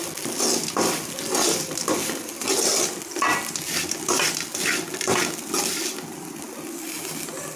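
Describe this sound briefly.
Steel spoon scraping and clinking against a metal kadai as grated coconut is stir-fried in oil, with a faint sizzle underneath.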